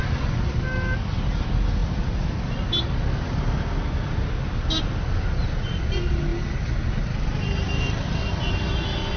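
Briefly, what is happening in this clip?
Mixed city road traffic: a steady rumble of cars, auto-rickshaws and motorcycles driving past.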